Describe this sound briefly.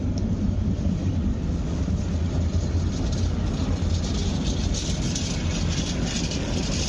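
A Hyundai Rotem-built MTR R-train, a nine-car electric multiple unit, passing on a viaduct overhead.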